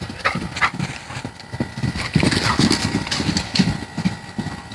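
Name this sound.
horse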